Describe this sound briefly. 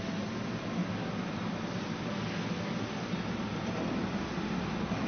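Proto-1 RFM-6D rotary tube end forming machine running as it beads and cuts off a 6-inch metal tube.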